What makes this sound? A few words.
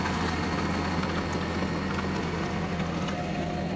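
trencher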